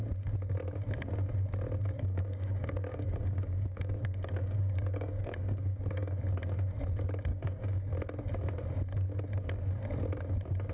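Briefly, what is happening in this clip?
Steady low rumble of a bicycle riding on a concrete path, picked up by a seat-post-mounted GoPro Hero 2: road vibration and wind on the camera, unbroken throughout.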